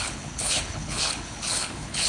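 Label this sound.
ratchet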